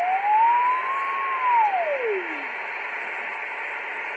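Heterodyne beat note from a signal generator's carrier, heard through an Icom IC-718 HF transceiver's speaker in USB mode over steady receiver hiss. As the tuning knob is turned, the whistle rises, then glides down and drops out as the dial nears the generator's frequency.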